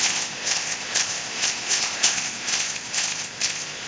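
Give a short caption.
Group percussion on improvised industrial and safety props.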